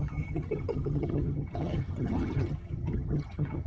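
Wind buffeting the microphone, with water lapping against the hull of a small fishing boat on open sea.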